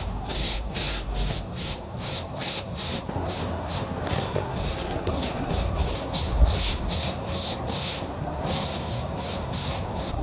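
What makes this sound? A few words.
spray can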